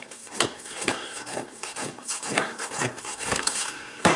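A knife blade scraping and rasping around the inside of a bonsai pot in repeated strokes, cutting through soil and roots to free a root-bound mulberry's root ball. The strokes come unevenly, about two a second, and are loudest near the end.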